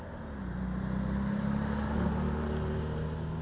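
Car driving past through the intersection: engine and tyre noise swell about half a second in and ease off toward the end, over a steady low traffic hum.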